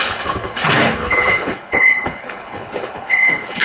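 A clunk about a second in, then four short beeps at one high pitch from a microwave oven's keypad as it is set to reheat food.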